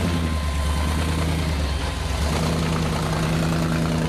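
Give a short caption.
Supercharged 454 big-block V8 of an off-road tow truck running at low speed on a rock trail.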